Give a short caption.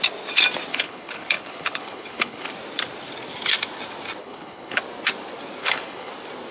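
Metal tent poles clinking and clanking as they are handled and fitted together: a dozen or so sharp, separate clinks at irregular intervals.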